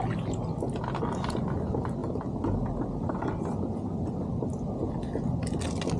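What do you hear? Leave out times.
Mechanical clicking and grinding from a fishing reel being worked as a hooked rainbow trout is brought alongside and netted, with scattered sharp knocks and clicks from handling the rod and net.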